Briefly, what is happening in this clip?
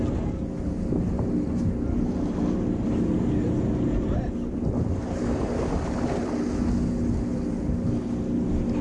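A boat's engine running steadily, with wind buffeting the microphone and water washing around the hull.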